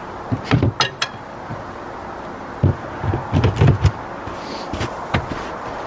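Wooden beehive covers and boards knocking against the hive body as they are taken off and set back on: a few sharp knocks about half a second in, then another cluster of knocks about two and a half to three and a half seconds in.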